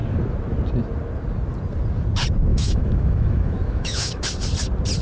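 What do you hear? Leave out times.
Wind rumbling on the microphone in open country.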